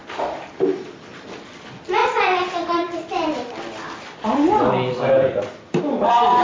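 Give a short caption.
A young child's high voice in three short stretches of talking or calling out, with a few light knocks between them.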